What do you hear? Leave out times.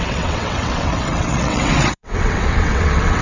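Road traffic noise, with motorcycles passing.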